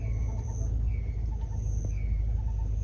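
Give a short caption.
Insects calling.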